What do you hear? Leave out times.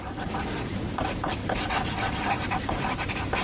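Pencil sketching on paper: the lead scratches in many short, quick strokes, with a few sharp ticks of the tip against the sheet.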